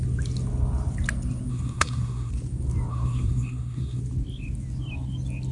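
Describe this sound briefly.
Scattered small clicks and rustles of leafy twigs shaken by a baby monkey climbing in a shrub, over a steady low rumble.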